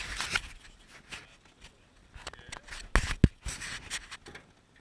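Handling noise on a GoPro Hero 3 camera: a hand rubbing and scraping against it as it is moved, with two sharp knocks a little past the middle.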